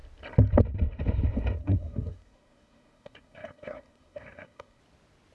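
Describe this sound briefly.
Muffled low rumble with many knocks from an underwater camera's waterproof housing being moved and jostled in the river.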